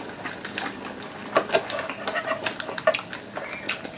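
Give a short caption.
Eating sounds: a shawarma in crisp, over-toasted lavash being bitten and chewed, with irregular crunches and small clicks throughout.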